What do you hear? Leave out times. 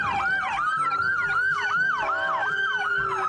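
Several police car sirens sounding together.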